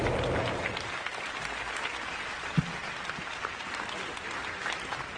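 Audience applauding, loudest at the start and slowly dying away; a voice speaks briefly near the end.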